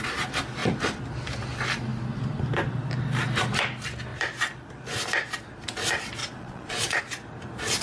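Kitchen knife cutting a peeled potato into chunks on a bamboo cutting board, the blade knocking on the board with each cut at an uneven pace of one or two cuts a second.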